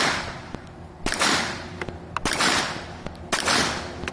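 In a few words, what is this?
pistol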